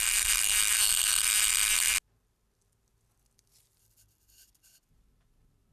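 Rotary tool with a grinding stone running steadily, grinding down the head of a nail used as a pivot pin into the wood. It cuts off abruptly about two seconds in, leaving only faint handling rustles and a few light clicks.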